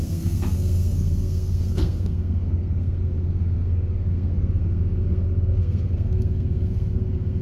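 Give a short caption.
Volvo B7RLE bus heard from inside: a low diesel rumble under a loud, steady cooling-fan whine.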